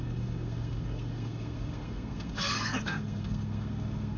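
Toyota Land Cruiser 100's V8 engine running steadily at low speed, heard as a low drone inside the cabin on a dirt track. About halfway through, a brief harsh noise cuts in for half a second.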